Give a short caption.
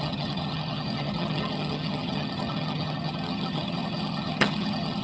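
Portable fire pump engine idling steadily on its base.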